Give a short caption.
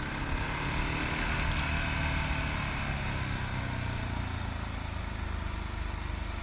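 Yamaha MT-03's 660cc single-cylinder engine running under way, its revs rising and falling several times over a steady rushing noise.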